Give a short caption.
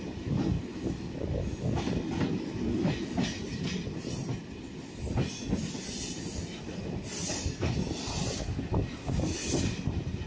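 TLK passenger train carriage running along the track, heard from inside the train: a steady rumble with irregular knocking and clattering of the wheels over the rails.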